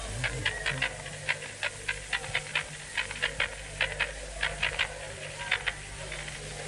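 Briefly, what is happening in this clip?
Scattered, irregular hand claps from a live audience, coming in loose clusters, over a low crowd murmur and a steady electrical hum from an old recording.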